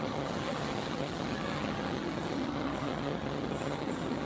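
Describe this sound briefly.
Moscow Metro Ezh3 track-geometry car running through a station, with wheel and track noise.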